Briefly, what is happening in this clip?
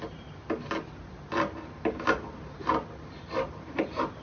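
Scissors cutting through t-shirt fabric.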